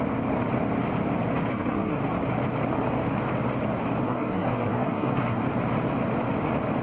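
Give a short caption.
Ilyushin Il-14's right engine, a Shvetsov ASh-82T 14-cylinder radial, running steadily on a ground run-up to check it after its oil cooler was replaced.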